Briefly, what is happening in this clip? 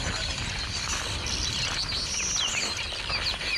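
A colony of weaver birds calling at their nests: many overlapping chirps and twitters run on continuously, over a low background rumble.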